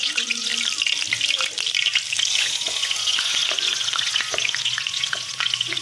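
Strands of besan sev frying in a kadhai of hot oil: a steady sizzle with constant small crackles as fresh dough drops through the perforated sheet into the oil.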